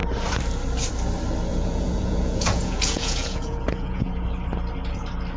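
Toilet in an M7 railcar restroom flushing, a rush of water over the car's steady running rumble, with a few sharp knocks; the rush fades about two-thirds of the way in.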